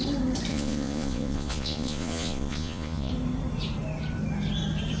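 A dove cooing in a run of low, steady phrases, with small birds chirping briefly in the background.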